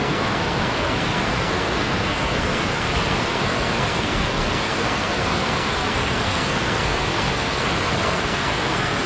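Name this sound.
waterfall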